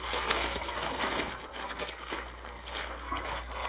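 Rustling and small scraping as hands rummage in a patterned fabric bag, feeling for the object inside.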